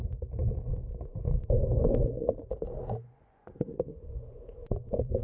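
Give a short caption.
Radio-controlled jet boat running on the water, heard muffled, with a motor hum that comes and goes, low rumble and frequent sharp knocks and splashes.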